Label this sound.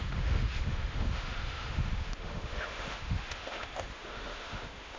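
footsteps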